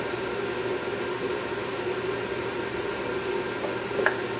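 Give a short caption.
Steady fan-like background hiss.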